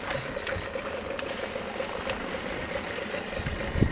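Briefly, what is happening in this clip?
Steady hum and rush of a small boat's engine at sea, mixed with wind on the microphone, broken by a few sharp knocks and brief indistinct voices.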